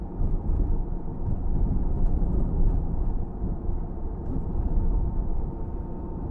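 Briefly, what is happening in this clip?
Steady low rumble of a moving vehicle heard from inside, swelling and easing with the ride, with a few faint knocks and a faint steady hum.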